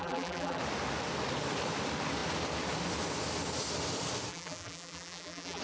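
Snowplow trucks and passing cars on a slushy city road: a steady wash of engine and tyre noise, with a low diesel engine sound underneath.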